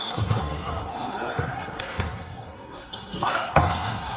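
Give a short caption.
Ball being struck and bouncing repeatedly in an echoing indoor gym during play, with players' voices calling out throughout.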